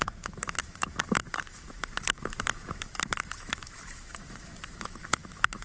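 Water moving around a GoPro in its waterproof housing as a diver moves through the water: a low rumble with many sharp, irregular crackling clicks.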